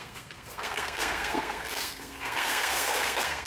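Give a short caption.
Black plastic sheeting crinkling and rustling in repeated irregular bursts as it is handled and pulled, over a steady low hum.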